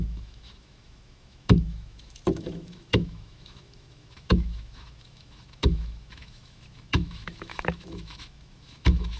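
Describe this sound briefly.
Axe chopping through pond ice.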